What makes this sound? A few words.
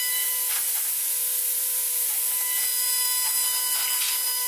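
router spindle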